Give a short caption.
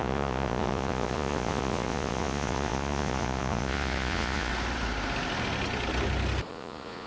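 1957 Tatra 805 truck's air-cooled V8 engine running as the truck drives through floodwater.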